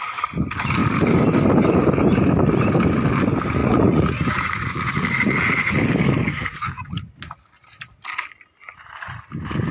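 Plastic wheels of hand-pushed toy trucks rumbling and scraping over rough concrete. About six and a half seconds in it gives way to scattered clicks and knocks as the toys are handled.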